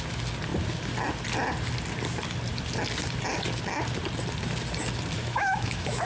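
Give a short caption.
Puppies lapping and smacking at soft, mushy weaning food, heard as scattered short wet clicks.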